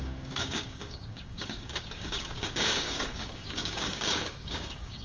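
Thin aluminium folding windscreen panels rattling and clattering as they are handled and stood upright around a fire pit, with two louder clatters near the middle.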